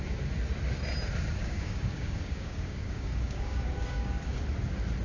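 Steady low rumble of city street traffic, with a faint higher tone briefly about three and a half seconds in.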